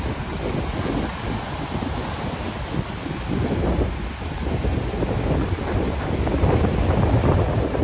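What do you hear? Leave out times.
Wind buffeting the microphone over ocean surf breaking and washing up on a sandy beach, a loud, rough, uneven rush that swells and eases.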